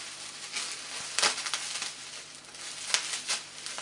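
Plastic bubble wrap crinkling and rustling as it is handled and cut away with scissors, with a few sharper crackles, about one and a half seconds in and twice near the end.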